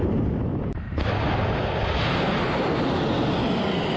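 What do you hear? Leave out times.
Rocket motors of missiles launching from the Type 055 destroyer Nanchang's vertical launch cells: a loud, continuous roar.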